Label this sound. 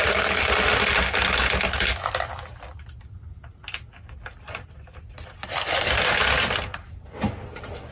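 clay pebbles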